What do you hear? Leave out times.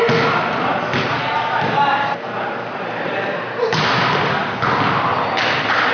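Volleyball being played indoors: repeated sharp smacks of the ball being served, passed and spiked, under players' shouts and calls, all echoing in a large gym.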